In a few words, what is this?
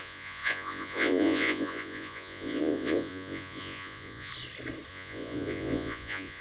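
dog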